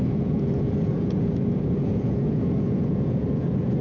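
Airbus A320 cabin noise in descent: a steady rush of airflow and jet engine noise, with a constant hum running through it.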